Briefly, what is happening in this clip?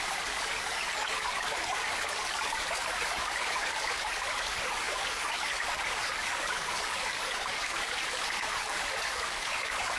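Steady sound of a running, babbling stream, unbroken throughout, serving as the masking background of a subliminal affirmation track.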